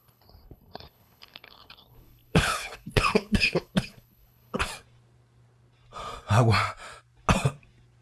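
A man coughing: a run of about five sharp coughs in quick succession, then a longer, heavier cough and one last short cough near the end.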